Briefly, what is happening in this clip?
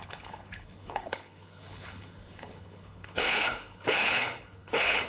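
Boiled bengal gram spooned and tipped into a small steel mixer-grinder jar with light clinks and scrapes.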